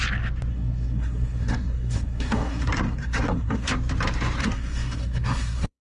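A plastic roof-vent trim ring being pressed against the ceiling and screwed in place: scattered clicks and knocks of plastic and a screwdriver over a steady low hum. The sound cuts off about five and a half seconds in.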